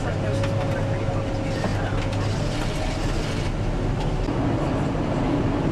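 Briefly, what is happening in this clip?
Steady road and engine noise heard from inside a moving vehicle, a continuous low rumble.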